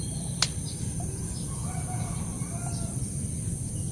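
Rural outdoor ambience: a steady high insect drone over a low rumble, with a few faint clucks from distant chickens in the middle and a single sharp click about half a second in.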